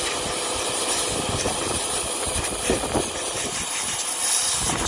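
Kärcher pressure washer running, its jet hissing steadily as it blasts the scales off a pike on a wooden board.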